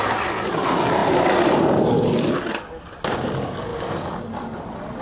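Skateboard wheels rolling over asphalt, growing louder and then fading. A sudden sharp clack comes about three seconds in, followed by steadier rolling and street noise.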